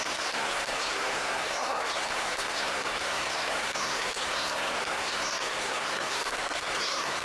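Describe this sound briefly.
Two kittens eating wet cat food from a glass dish: faint, irregular wet smacking and chewing clicks as they lap and bite at the meaty chunks.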